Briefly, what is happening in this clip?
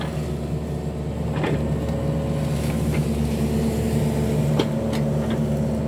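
Yanmar mini excavator's diesel engine running steadily under load, with irregular sharp knocks and clanks from the arm and bucket as it digs and clears brush.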